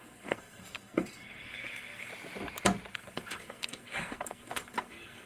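Scattered knocks and bumps of things being handled behind a bar counter, with a short scrape about one and a half seconds in and a sharper knock about three seconds in.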